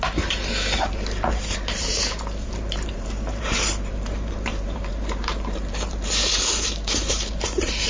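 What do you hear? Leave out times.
Close-up eating sounds: a metal fork and chopsticks clicking and scraping against plastic bowls and a tray, with noodles being slurped and chewed. The clicks are short and irregular.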